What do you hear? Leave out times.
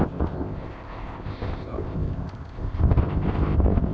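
Wind buffeting the microphone outdoors.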